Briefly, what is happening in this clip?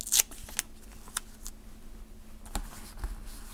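Paper handling.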